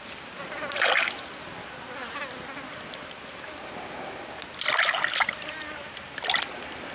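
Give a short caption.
Hands splashing and dabbling in a shallow stream while rinsing food, a few short splashes scattered through, over the faint steady trickle of the flowing water.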